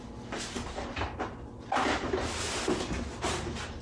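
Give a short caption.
Someone moving about a small room, fetching a container: faint scattered knocks and rustles.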